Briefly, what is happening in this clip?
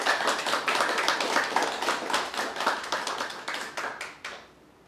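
A small audience clapping.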